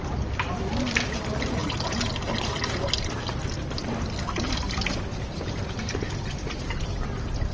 Kalemegdan, Belgrade - Cesma, crkva Sv. Petke, (Church St. Petka)
Belgrade, Serbia, 14 June 2011